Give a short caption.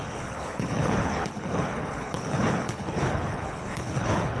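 Aerial fireworks shells bursting close by: about seven sharp bangs at uneven intervals, with echoes and rumble filling the gaps between them.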